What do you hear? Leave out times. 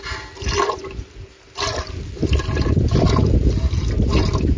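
A cow being milked by hand.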